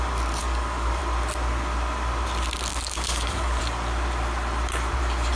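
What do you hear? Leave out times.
Small handling sounds of the earbud case and its sealed packaging.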